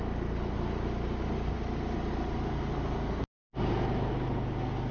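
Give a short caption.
Car engine and tyre noise as the car drives slowly along a narrow paved road, with a steady low engine hum.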